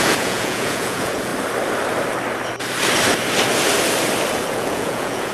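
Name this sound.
wind and surf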